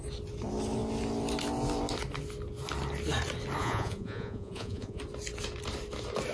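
Young kitten growling low and steady for about a second and a half, then a short hiss a couple of seconds later: the defensive warning of a frightened kitten refusing to be fed. A couple of small clicks come during the growl.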